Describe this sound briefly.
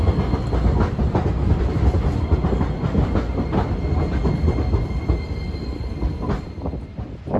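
Hiroden 5100-series Green Mover Max low-floor tram rolling past at close range: a low rumble with wheels clicking over the rail joints and points.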